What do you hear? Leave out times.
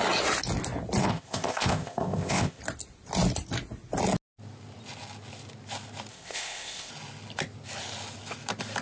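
Slime being pressed and kneaded by hand, giving a string of sharp pops and squelches as trapped air bursts.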